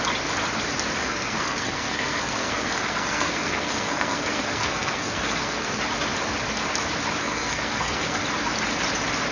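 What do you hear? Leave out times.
Steady rain falling, a constant hiss with the patter of individual drops.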